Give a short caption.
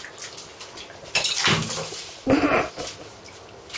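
Angora ferret paddling in shallow bathwater in a bathtub, making irregular splashes, about ten short ones with quieter moments between.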